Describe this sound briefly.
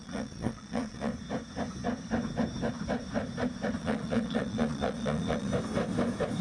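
Narrow-gauge steam saddle-tank locomotive working a train of coaches.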